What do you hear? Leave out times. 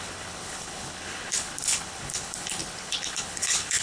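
A lip stain's packaging being opened by hand.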